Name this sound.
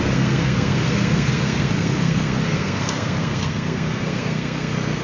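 engine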